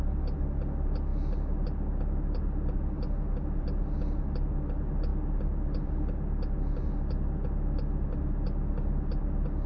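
A car idling at a standstill with a steady low rumble, its turn-signal indicator ticking evenly in the cabin about one and a half times a second.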